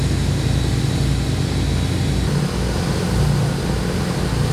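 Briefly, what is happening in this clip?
Steady low machinery drone of engine-driven equipment running at a floodlit excavation site, with a constant deep hum and no breaks.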